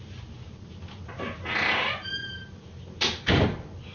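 Off-screen door and handling noises in a small room: a soft rustle and a brief squeak, then two sharp knocks about a third of a second apart near the end, the second the loudest.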